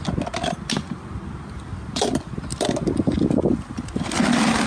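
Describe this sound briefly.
Light plastic knocks and clicks from a PVC pipe bumping and scraping against small plastic toy trash bins.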